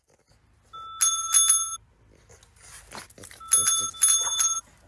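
Chrome desk bells (service bells) rung by a French bulldog pressing down with its paw: two quick dings about a second in, then two more near the end, with soft knocks in between.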